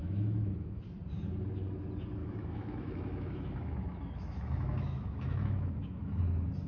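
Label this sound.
car engine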